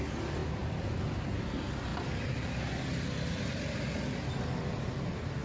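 Steady low rumble of nearby road traffic, with one sharp knock about two seconds in as the metal ladle strikes the aluminium broth pot.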